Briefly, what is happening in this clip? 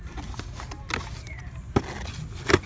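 Boxed die-cast model cars being handled and shuffled on a store shelf: several sharp knocks of the plastic-windowed boxes against each other and the shelf.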